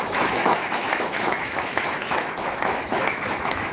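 Audience applauding: many hands clapping at once, a dense, even patter of claps.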